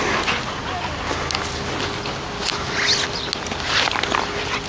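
Footsteps and rustling on grass, broken by two sharp clicks about two and a half and three and a half seconds in, and a run of small ticks soon after.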